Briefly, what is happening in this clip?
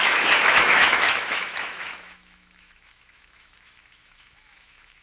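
Audience applauding.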